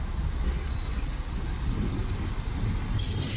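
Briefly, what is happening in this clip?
Red diesel multiple unit (Alstom Coradia LINT) rolling slowly past over curving track and points, its wheels rumbling steadily. Its wheel flanges squeal.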